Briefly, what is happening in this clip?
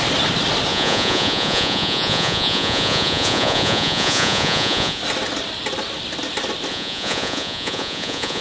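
A mass of day-old chicks peeping in a dense, continuous chorus.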